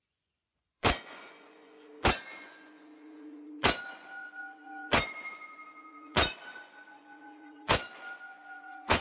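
A 9mm pistol firing seven slow, evenly spaced shots, starting about half a second in, each shot followed by the ringing of an AR500 steel target being hit, the ring lasting until the next shot.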